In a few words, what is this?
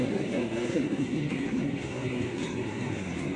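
train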